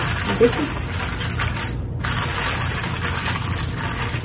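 Aluminium foil crinkling and rustling as it is folded and crimped around a springform pan, with a brief pause about two seconds in.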